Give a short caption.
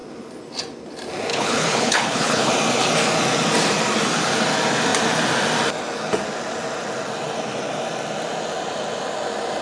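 Small gas canister stove: a couple of sharp clicks.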